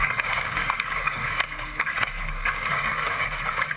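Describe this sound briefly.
Water rushing and splashing along the hull of a Laser sailing dinghy moving fast under sail, a dense crackling hiss of spray and chop.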